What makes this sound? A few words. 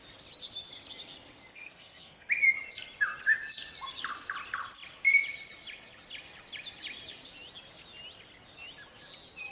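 nightingale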